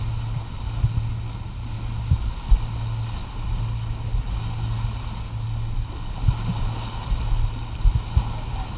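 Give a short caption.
Wind noise on the microphone aboard a sailing boat: a steady low rush with a few soft thumps and a faint steady high tone.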